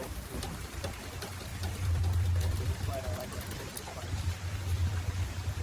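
A low rumble that swells and fades in gusts, loudest about one and a half seconds in and again near the end, with faint, muffled voices and a few light clicks under it.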